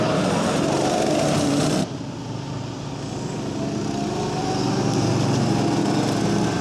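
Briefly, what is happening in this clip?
Go-kart engines running as the karts drive past on the track, the engine note rising and falling.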